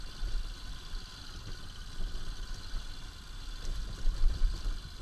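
Bajaj Pulsar RS200 motorcycle riding slowly over a rough dirt track, heard as an uneven low rumble that swells and dips over a steady hiss.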